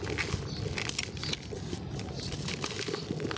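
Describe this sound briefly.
Hands crushing a moulded block of dry red sand: a continuous gritty crunching and crumbling, a dense stream of small crackles as the grains break apart and pour down into a bowl.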